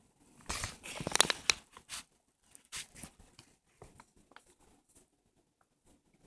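Praying mantis chewing through a Dubia roach's hard shell, close to the microphone: a dense run of crunching clicks about half a second in, then scattered single crunches.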